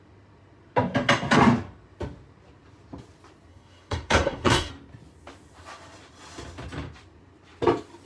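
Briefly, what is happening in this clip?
Kitchen clatter of cookware and crockery.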